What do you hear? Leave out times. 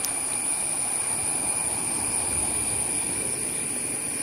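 Steady rush of a fast-flowing, swollen river under constant high-pitched insect trills.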